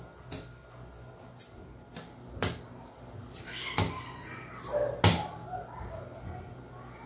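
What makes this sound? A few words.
dough handling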